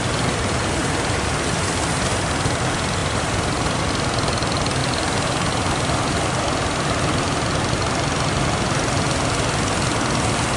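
Steady, unbroken rush of breaking surf and wind, with the low rumble of fishing-boat engines under it.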